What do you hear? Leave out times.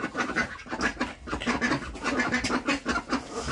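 Roti dough being kneaded by hand in a steel bowl: a dense run of soft squelching presses and slaps.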